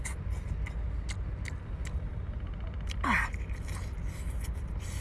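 Close-up eating sounds of a man biting and sucking on crab legs and shell: scattered sharp clicks and smacks, with a short falling hum a little past three seconds in. A steady low rumble runs underneath.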